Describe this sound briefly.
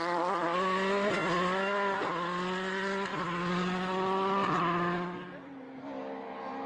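Rally car engines revving hard, their pitch rising and falling, with tyres skidding and sliding in several short bursts.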